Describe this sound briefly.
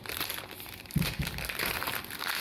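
Clear plastic bag and the plastic wrappers of the butter mamon inside crinkling as they are handled and opened.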